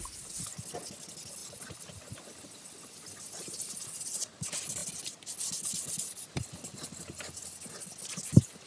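5,000-grit wet-and-dry sandpaper rubbed back and forth by hand over a wet guitar body's finish, the last and finest sanding stage before polishing: a soft scratchy hiss that swells and eases with the strokes. Two light knocks come in the second half, and the rubbing stops shortly before the end.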